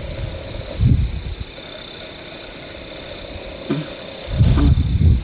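A chorus of night insects chirping steadily in a fast, even pulse, with a couple of low rumbles, one about half a second in and a longer one near the end.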